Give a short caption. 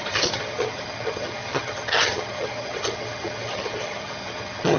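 Cardboard product box being opened and handled by hand: scattered crinkles, taps and rustles of cardboard and packing.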